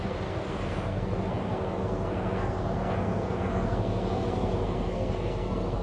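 Mercedes-Benz S550's twin-turbo V8, fitted with catless downpipes and a resonator delete, idling steadily.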